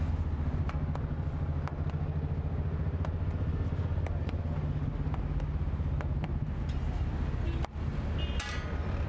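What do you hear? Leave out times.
Steady low rumble of nearby road traffic and engines, with light clicks of a steel spatula tapping and scraping a paratha on a large iron tawa.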